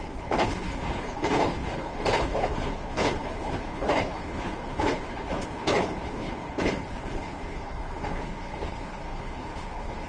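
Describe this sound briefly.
Hankyu 9000 series electric train running, heard from inside the car.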